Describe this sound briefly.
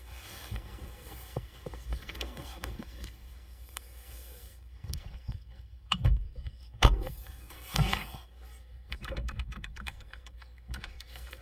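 Handling noises: a rubber floor mat rustling and scraping as it is laid into a truck's footwell.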